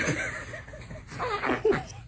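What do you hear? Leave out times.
A baby's high-pitched laughing squeals in four short bursts.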